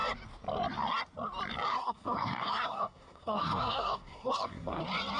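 Pigs squealing and grunting in many short calls in quick succession as they follow the feed bucket, expecting to be fed.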